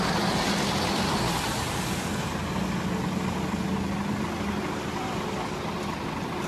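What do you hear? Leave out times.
Sounds of a railway level crossing with its warning lights on and its half-barriers lowering, the train not yet arrived.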